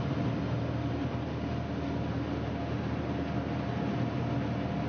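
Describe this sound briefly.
Vaporetto water bus's diesel engine running steadily under way, with the rush of water churned up in its wake.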